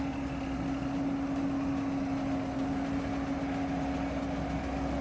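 Sakai SV515D single-drum road roller's diesel engine running steadily, with a constant droning tone over a low rumble.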